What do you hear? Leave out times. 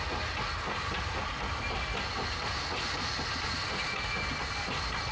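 Steam tank locomotive No. 6 Renshaw working a goods train towards the listener.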